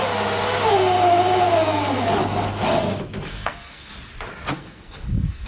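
Cordless drill running under load in the van's metal floor, its motor whine sinking in pitch as it slows. It stops about three seconds in, followed by a few short knocks and thuds.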